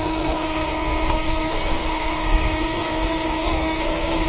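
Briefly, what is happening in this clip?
A steady hum made of several fixed tones.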